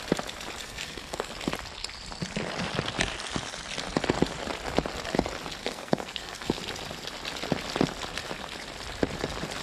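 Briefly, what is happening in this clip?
Heavy downpour: a steady hiss of rain with many sharp, irregular drop hits close by.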